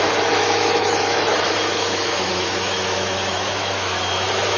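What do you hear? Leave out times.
Bagless upright vacuum cleaner running steadily over a rug.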